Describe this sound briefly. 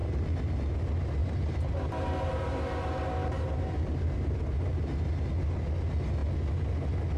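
Train running at speed with a loud steady low rumble, its horn sounding a chord of several notes.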